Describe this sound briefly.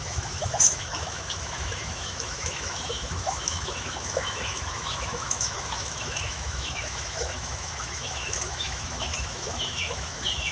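Shallow creek water trickling, faint and steady, with scattered short high chirps over it.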